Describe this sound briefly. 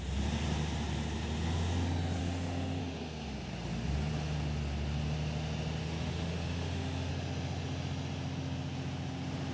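JCB wheel loader's diesel engine working hard, its pitch rising and falling as the machine drives and lifts a bucket of crushed stone.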